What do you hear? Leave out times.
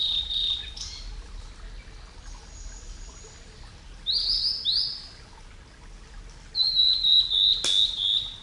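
Male blue-and-white flycatcher singing.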